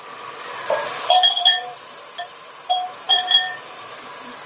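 Glass mixing bowl ringing with short clinks, several in a row, as it knocks against the rim of an aluminium pressure cooker while raw mutton pieces are tipped in. Beneath the clinks, meat sizzles steadily in hot oil and ginger-garlic paste.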